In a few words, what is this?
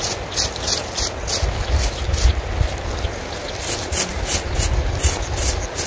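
grass cutting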